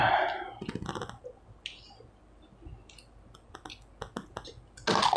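Scattered light clicks and taps of a screwdriver and small tools being picked up and handled, then a louder rustling clatter about five seconds in.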